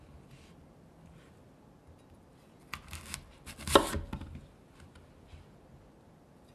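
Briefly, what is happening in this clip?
A kitchen knife cutting through crisp raw apples, with sharp crunches and knocks on a wooden cutting board.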